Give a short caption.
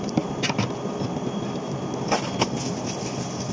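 Scattered light clicks and rustles of gloved hands handling food and a kitchen utensil, over a steady low room hum.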